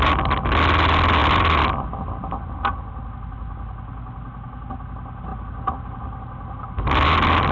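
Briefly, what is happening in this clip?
Can-Am 400 quad's engine running as it fords a river about a metre deep.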